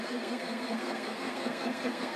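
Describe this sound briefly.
Lathe boring a cast-iron cylinder with a between-centres boring bar on slow power feed.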